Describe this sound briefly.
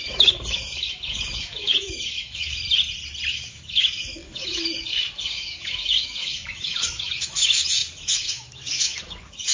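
A flock of budgerigars chattering: a dense, continuous mix of quick chirps and warbles.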